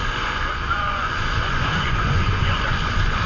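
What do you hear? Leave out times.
Wind buffeting the microphone on an open boat at sea, a gusty low rumble, with faint indistinct voices in the background.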